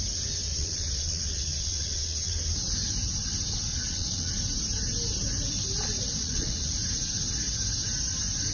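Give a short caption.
Steady, high-pitched chorus of cicadas.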